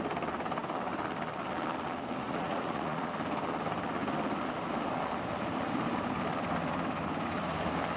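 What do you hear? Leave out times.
Navy MH-60R Seahawk helicopter at full rotor speed, lifting off and hovering: a steady, loud thrum of rotor blades over turbine engine noise.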